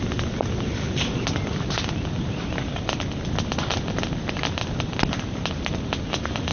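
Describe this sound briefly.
Irregular crackling and popping from an advancing lava flow burning the leaf litter and plants in its path, over a steady low background noise.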